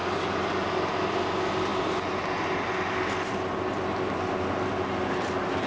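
Vehicle driving along a road: a steady engine hum under even road noise, at a constant level.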